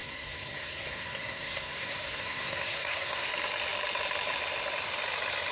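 H0-scale model NSB Di 3 diesel locomotive and its coaches running past on the track: a faint electric motor whine with the rushing of wheels on the rails, growing louder as the train comes closer.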